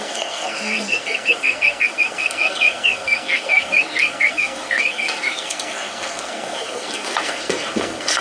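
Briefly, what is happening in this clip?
Chickens clucking over a soft, steady simmer-and-fire hiss.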